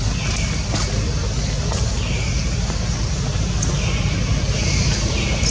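Steady low rumble of a motor vehicle engine running, with a faint higher hiss that swells and fades a few times.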